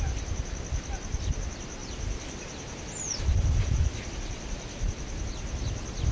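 Lakeshore ambience: gusts of wind rumbling on the microphone, over a steady, high, pulsing insect trill, with a few short falling bird chirps.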